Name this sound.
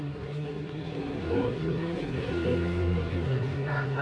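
water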